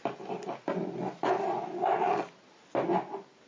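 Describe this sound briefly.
Close-up handling of leather wrapped over a seat-belt buckle, with a marking pencil scratching on it.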